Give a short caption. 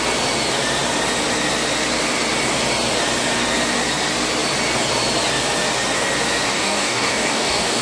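Shark Rotator upright vacuum cleaner running steadily on plush carpet.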